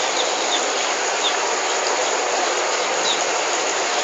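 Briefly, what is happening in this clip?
Outdoor ambience of a steady insect chorus hiss.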